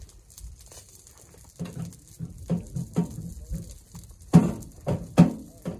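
Irregular soft knocks and taps from handling food and a utensil at a small camp grill, with two louder knocks nearly a second apart near the end.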